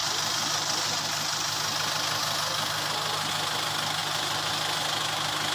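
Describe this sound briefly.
Tractor engine running steadily at close range.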